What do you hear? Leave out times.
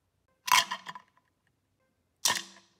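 A plastic slime tub and its lid knocking and clicking against a plastic cup as they are handled.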